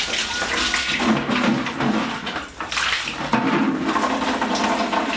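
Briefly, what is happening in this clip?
Water sloshing and splashing in a plastic bucket and on a tiled floor as a bathroom is washed by hand.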